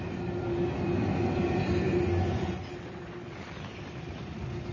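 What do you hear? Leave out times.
Norfolk Southern intermodal freight train's cars of containers and truck trailers rolling past close by, steel wheels rumbling and clattering on the rails. A steady squealing tone from the wheels runs on through the passage.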